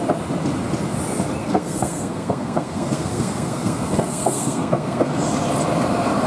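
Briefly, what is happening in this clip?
East Midlands Trains HST (Class 43 power cars with Mark 3 coaches) running past along the platform, wheels clicking over the rail joints.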